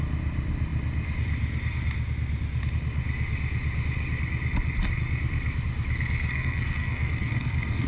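ATV engine running steadily at low revs, with a couple of short knocks about four and a half seconds in.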